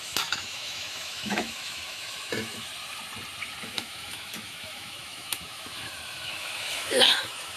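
A chicken curry bubbling and sizzling steadily in an iron karahi over a wood fire, with scattered sharp clicks through it. A brief louder sound comes about six and a half seconds in.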